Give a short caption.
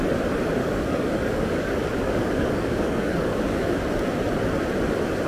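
Shallow mountain stream running steadily over stones in a riffle.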